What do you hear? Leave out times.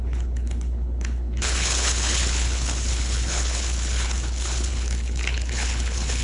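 Disposable plastic food-prep glove crinkling and rustling as the hands press lettuce onto rice and roll a seaweed-wrapped kimbap on a plastic cutting board, over a steady low hum.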